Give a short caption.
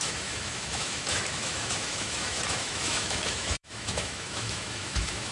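Rustling with scattered light clicks and knocks, as of someone handling things or moving through brush.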